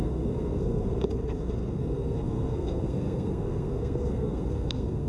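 Steady, loud low rumble of wind buffeting the camera microphone, with a few faint sharp clicks over it.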